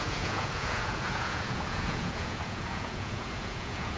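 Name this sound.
car tyres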